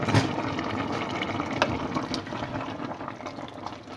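A pot of potato and mushroom stew simmering with a wet bubbling, while a wooden spatula stirs through the potatoes. A sharp knock about half a second in, with a few lighter clicks after it.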